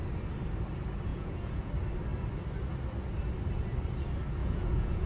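Steady road and engine noise inside a moving car's cabin, mostly a deep rumble, swelling slightly near the end.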